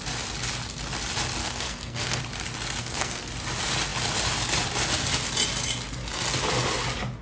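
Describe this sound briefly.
Clear plastic packaging bag crinkling and rustling as it is handled and opened.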